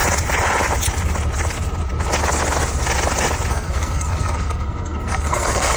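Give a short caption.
Irregular rustling and crunching from someone moving and handling things in a vegetable garden: footsteps and contact with plants and soil.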